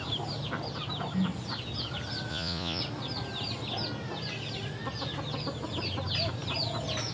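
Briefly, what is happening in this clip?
Backyard chickens calling and clucking.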